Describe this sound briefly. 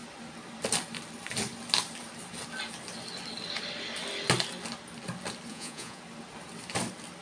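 Scissors clicking and snipping through packing tape and cardboard in scattered, irregular strokes. Between them come a few short rustles of cardboard and plastic wrap being pulled open.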